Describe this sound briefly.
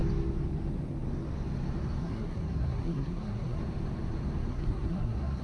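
Truck's diesel engine and road noise heard from inside the cab while driving, a steady low drone.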